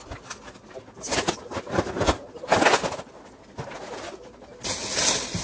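Groceries being put away: scattered knocks and rustles, then a thin plastic produce bag crinkling steadily from about four and a half seconds in.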